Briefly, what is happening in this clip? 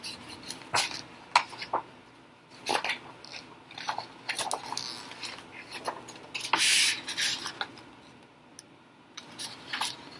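Handling noise from a hardcover picture book being lowered and shuffled in the hands: scattered short paper rustles and light taps and clicks.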